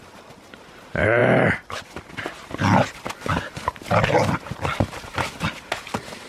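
Dog vocalizing while playing with a rope ball: one loud drawn-out call about a second in, then a few shorter ones.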